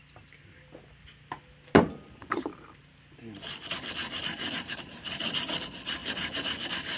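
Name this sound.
wire brush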